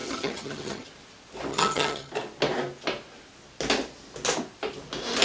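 Irregular clattering and scraping from tools and a shop-vacuum hose being handled at an oil boiler: several short bursts with quiet gaps between them, and no vacuum motor running.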